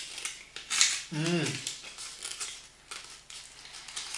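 Foil wrapper crinkling and crackling in the fingers as a small chocolate nougat Easter egg is unwrapped, with a brief vocal sound about one and a half seconds in.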